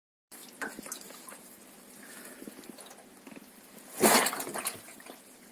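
Soggy kitchen roll pulp being squeezed and handled by hand: soft wet squelching with small clicks, and one louder squelch about four seconds in.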